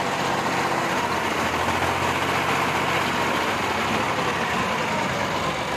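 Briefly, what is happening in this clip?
Massey Ferguson 260 tractor's diesel engine running steadily under load as its hydraulics tip up a loaded trolley to dump soil.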